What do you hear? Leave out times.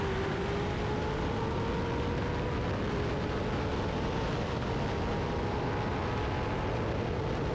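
Car engine at full throttle, heard from inside the cabin during a high-speed roll race: a steady cruising note.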